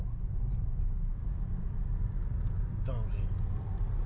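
Stage-2 tuned BMW 535d's twin-turbo inline-six diesel and road noise heard from inside the cabin, a deep, steady rumble as the car drives in sequential mode.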